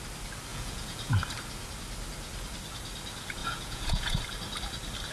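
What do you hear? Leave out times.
Light splashing and dripping of shallow pond water as a landing net and a hand move through it.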